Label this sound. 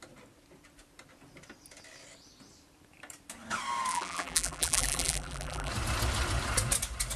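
airplane engine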